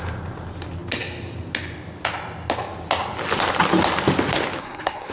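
Footsteps on a hard floor, sharp and evenly spaced at about two steps a second, starting about a second in, over a faint low hum.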